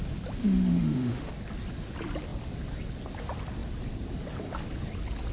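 A steady low rumble of wind and rippling water, with a sharp click just after the start. A man gives two short falling hums or grunts, one about half a second in and one at the end.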